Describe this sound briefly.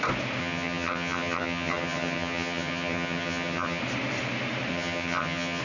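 Knife chopping vegetables on a plastic cutting board: irregular sharp knocks, some in quick clusters, over a steady hum.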